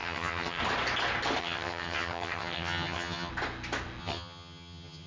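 Audience applauding, the clapping thinning out and dying away about four and a half seconds in.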